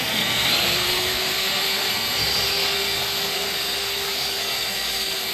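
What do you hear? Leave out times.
Shop vacuum running steadily for dust collection.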